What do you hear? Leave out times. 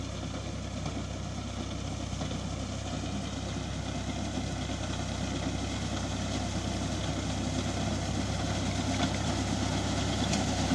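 Al-Ghazi tractor engine running steadily as it drives a front-mounted reaper through standing wheat, growing steadily louder as it comes closer.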